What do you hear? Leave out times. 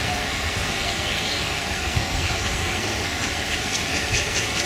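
Outdoor ambience.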